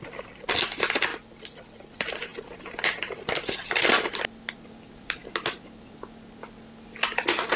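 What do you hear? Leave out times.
A flour bag crinkling and rustling in irregular bursts as flour is shaken out of it into a tray.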